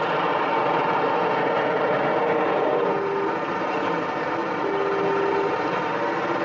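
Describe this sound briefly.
Heavy truck engine running with road noise as a heavy-haul tractor unit drives past pulling an oversize load.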